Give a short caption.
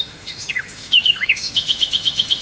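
Birds chirping.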